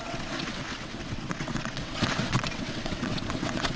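Mountain bike ridden over a rough woodland trail, heard on the bike-borne camera's microphone: a steady rushing noise with scattered knocks and rattles from bumps, a cluster of them about two seconds in.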